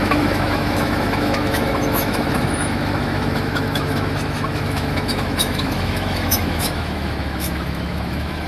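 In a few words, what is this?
construction machine engine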